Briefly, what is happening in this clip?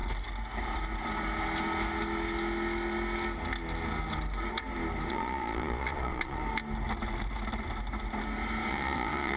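Race car engine heard from inside the stripped, caged cockpit under hard driving, its pitch repeatedly climbing and falling as it accelerates and slows for corners, over loud wind and road noise.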